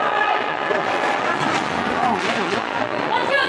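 Voices of spectators and players calling out in an ice rink during a hockey game, with a couple of sharp knocks, one about two seconds in and one near the end.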